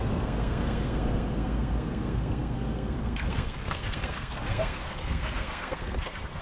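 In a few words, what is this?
water splashing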